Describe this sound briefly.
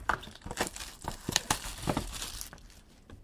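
A Bowman Chrome card box being torn open by hand: irregular tearing and crinkling of its wrapping and cardboard, coming in bursts.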